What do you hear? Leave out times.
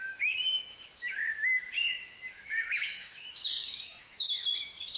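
Birds chirping and calling in quick runs of short notes that rise and fall in pitch.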